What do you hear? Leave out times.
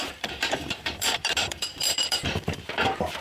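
Steel wrenches and sockets clinking and clattering against the metal frame and parts of a John Deere reel mower cutting unit as it is unbolted and taken apart: a string of irregular metallic clinks and knocks.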